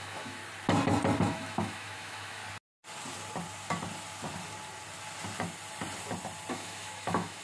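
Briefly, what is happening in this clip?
A wooden spatula stirs and scrapes grated carrots around a kadai as they roast down while their moisture cooks off, over a faint sizzle.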